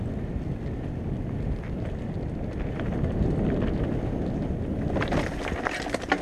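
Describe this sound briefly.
Mountain bike rolling down a dirt and rock singletrack, with steady wind rumble on the microphone and tyre noise.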